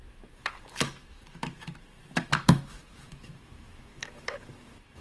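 Light clicks and knocks of hard plastic as hands handle a toy dentist playset, about eight separate taps with two close together about two and a half seconds in.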